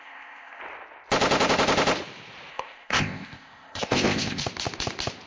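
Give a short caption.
Machine-gun fire in about nine bursts, mostly short.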